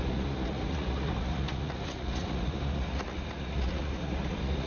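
Jet airliner cabin noise while taxiing after landing: a steady low rumble of the engines and of the wheels rolling over concrete, with a few faint clicks in the middle.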